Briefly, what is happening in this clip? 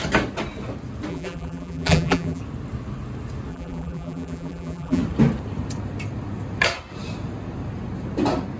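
Spaghetti being stir-fried in a carbon-steel wok over a restaurant gas wok burner: the burner runs with a steady low rumble while a utensil scrapes and clanks against the wok again and again.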